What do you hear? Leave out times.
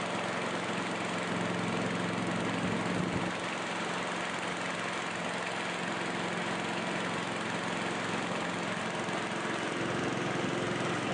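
Mountfield Emperor rotary mower's Briggs & Stratton petrol engine running steadily.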